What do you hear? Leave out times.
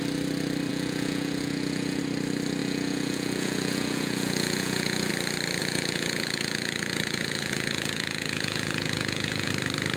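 Snowblower's gasoline engine running steadily under load as the auger and chute throw snow. It grows louder.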